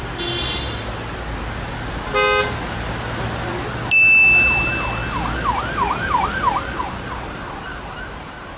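Street sounds over a steady low rumble: a short, loud beep about two and a half seconds in, then a sudden ding, the loudest sound, that rings away. An emergency-vehicle siren follows, yelping up and down about three times a second and slowly fading.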